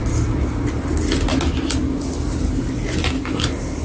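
Tarot cards being dealt one at a time onto a wooden table, making a few short taps and slides of card on wood, over a low steady hum.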